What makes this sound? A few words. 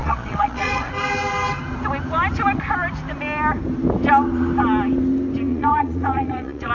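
car horn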